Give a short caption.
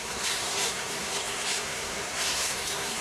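Thin slices of pork sizzling in a stainless steel frying pan, a steady hiss that slowly dies down.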